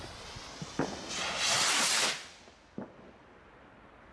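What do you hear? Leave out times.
Funke Blättertanz and Sternflocken Violett fireworks rockets launching.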